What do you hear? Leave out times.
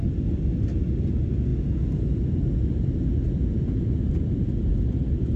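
Steady roar of an Airbus A320-family jet airliner in flight, heard from inside the cabin: a constant deep rumble of engines and airflow that does not change.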